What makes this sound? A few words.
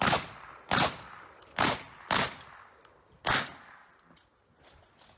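shotgun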